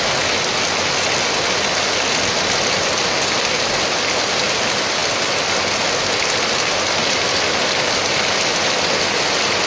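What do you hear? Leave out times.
Steady rain falling on grass and trees, an even hiss that holds at one level, with an occasional single drop ticking louder.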